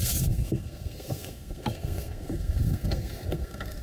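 Water splashing briefly at the start, then scattered knocks and low thumps as fish are handled in and around a bass boat's livewell.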